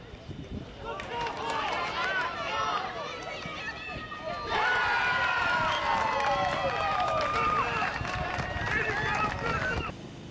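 Spectators and players shouting as an attack builds toward goal, then a sudden burst of loud cheering and yelling from many voices about four and a half seconds in as the goal is scored.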